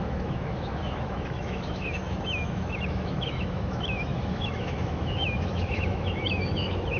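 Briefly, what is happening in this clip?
Birds chirping in many short, quick notes, over a steady low rumble from the receding welded-rail train.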